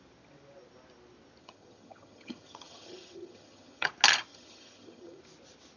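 A mouthful of raisins chewed quietly, then a plastic spoon set down on a plastic meal tray with two sharp clacks about four seconds in, followed by a few light clicks.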